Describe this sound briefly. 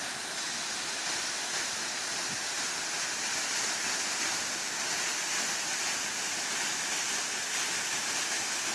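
Waterfall: a steady, hissing rush of water falling onto rocks.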